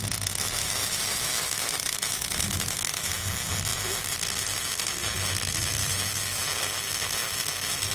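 MIG welding arc on thin steel: a steady crackling hiss, with a low hum underneath.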